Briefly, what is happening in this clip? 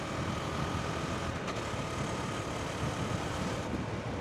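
Husqvarna Svartpilen 401's single-cylinder engine running, its revs slowly rising and falling, with a knocky sound that seems out of oil but that the owner puts down to the engine's design and tuning, the oil level being fine.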